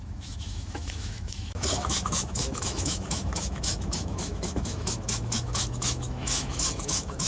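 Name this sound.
rubbing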